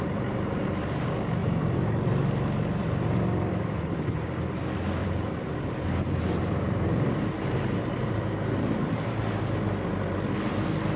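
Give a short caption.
Long-tail boat's engine running steadily and loudly while under way, heard from aboard, with the rush of water along the hull.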